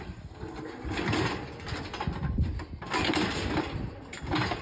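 Steel Arrowquip cattle squeeze chute clanking with a cow inside it: a few sharp metal knocks spaced a second or two apart over a lighter rattling.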